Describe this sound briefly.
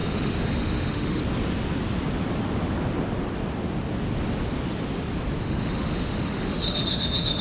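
Strong wind buffeting the microphone over the steady rush of heavy surf breaking on the shore.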